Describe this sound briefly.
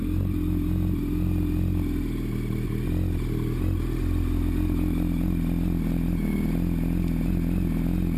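2007 Yamaha R1's inline-four engine idling steadily, just after starting up, through an aftermarket slip-on exhaust.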